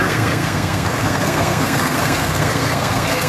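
Wind buffeting the microphone: a steady, fluttering low rumble with a rushing hiss above it.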